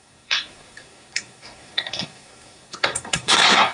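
Metal hand tools clicking and knocking against a BSA Bantam engine's mounting points and frame as an engine mounting bolt is worked into place: scattered sharp clicks, then a louder, longer metallic scrape and clatter near the end.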